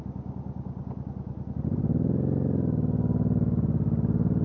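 Honda NT700V's 680 cc V-twin engine heard from the bike: it runs low and pulsing at low revs, then gets louder about two seconds in as it pulls away, its pitch rising and then settling.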